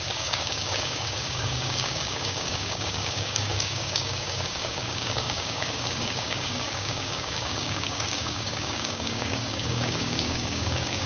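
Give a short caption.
Breaded risoles deep-frying in hot oil in a wok.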